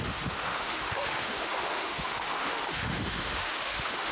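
Footsteps wading through shallow running river water: irregular splashes over the steady rush of the stream.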